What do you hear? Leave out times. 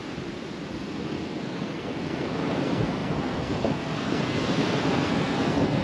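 Heavy surf from big storm swells breaking and washing up the beach, a loud continuous rush that swells and eases as each wave comes in, with gale-force wind buffeting the microphone.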